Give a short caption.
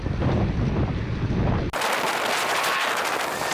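Wind buffeting an action camera's microphone on a moving bicycle in traffic: a low, rumbling rush.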